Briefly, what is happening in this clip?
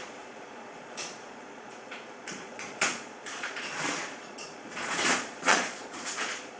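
Cardboard box being opened by hand.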